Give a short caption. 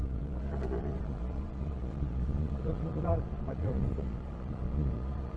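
ATV engine running steadily in low range as the quad pulls along a muddy bog track, its note rising and falling a little with the throttle.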